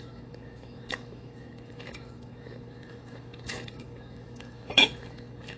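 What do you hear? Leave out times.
Cooked Dungeness crab shell cracking and snapping as it is broken and picked apart by hand over a plate: scattered sharp clicks.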